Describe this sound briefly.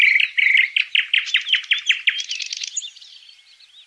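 A songbird singing in long phrases of quick chirps, short sliding whistles and fast rattling trills, with brief pauses between phrases.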